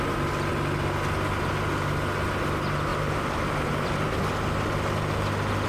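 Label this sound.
tractor engine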